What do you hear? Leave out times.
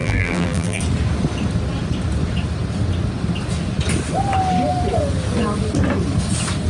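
City transit bus heard from inside.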